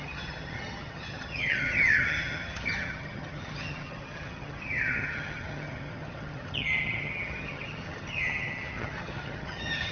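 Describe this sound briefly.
Birds calling: about a dozen short calls, each falling in pitch, spaced irregularly over a steady low background noise.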